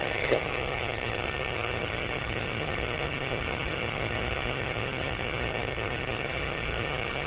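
Steady static hiss from a Dr Love 8333 CB radio's speaker on channel 6 (27.025 MHz), the squelch open with no station coming through, over a low hum. A short click comes about half a second in.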